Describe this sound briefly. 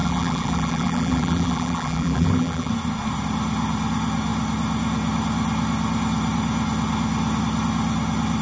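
Freshly started GM LS-series V8 running with the hood open.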